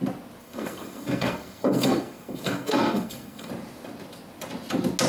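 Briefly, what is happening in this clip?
Glass side panel of a collapsible terrarium being handled and fitted into its frame: a series of irregular clacks and knocks of glass against the frame.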